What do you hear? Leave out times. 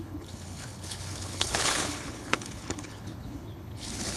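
Dry reeds and brush rustling and crackling as they are pushed aside by hand.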